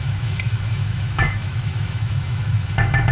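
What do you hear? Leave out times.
Chopped onion sizzling in olive oil in a ceramic-coated pan while a silicone spatula stirs it, over a steady low hum.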